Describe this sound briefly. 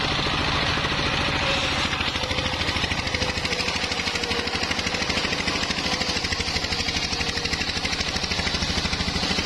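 Homemade circular saw driven by a stationary single-cylinder diesel engine running steadily, its blade ripping lengthwise through teak planks to cut them into beams. The engine's steady running sits under the hissing rasp of the blade in the wood.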